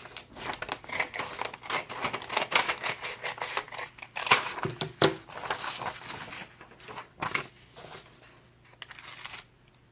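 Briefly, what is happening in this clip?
Scissors snipping through a sheet of paper.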